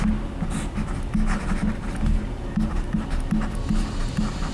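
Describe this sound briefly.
Stylus writing on a pen tablet: a series of short, faint, irregular strokes and taps as a few words are written by hand.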